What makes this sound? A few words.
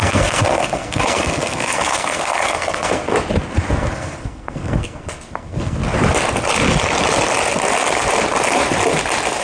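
plastic wrapper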